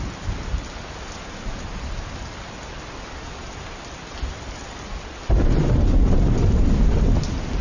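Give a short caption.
Steady rain falling, with two rolls of thunder.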